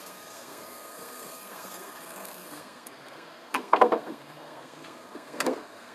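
Hand work on a truck's spin-on air dryer cartridge: a quick cluster of clattering knocks about four seconds in, then a shorter pair of knocks, as the cartridge and tools are handled.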